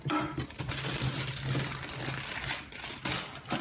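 Close rustling and crinkling of something being handled, beginning with a sharp knock about a third of a second in and going on in many small irregular crackles.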